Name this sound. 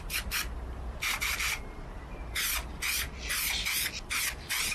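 spray paint can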